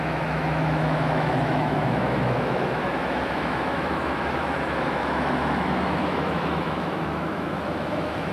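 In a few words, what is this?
siren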